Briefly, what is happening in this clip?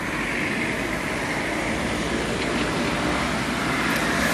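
Steady road traffic: a continuous hum of passing cars that slowly grows louder.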